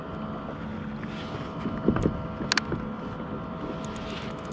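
Water lapping against a plastic fishing kayak's hull with wind on the microphone, broken by a few sharp knocks about two to three seconds in and short runs of fine clicking from the rod and spinning reel during a fight with a fish.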